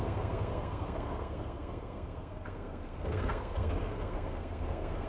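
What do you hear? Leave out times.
Honda NC750X motorcycle's parallel-twin engine running steadily at low speed, with low road rumble from its tyres on cobblestones, heard from on the bike.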